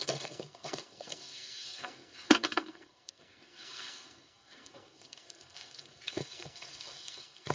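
Handling noises in a plastic basin: scattered clicks, taps and rustles, with a louder knock about two seconds in and another near the end.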